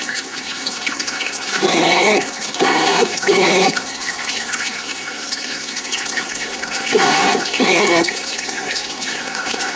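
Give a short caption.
Harbour water lapping and dripping against a pier, a steady fine trickling and plopping.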